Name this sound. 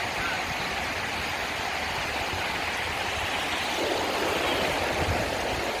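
sea waves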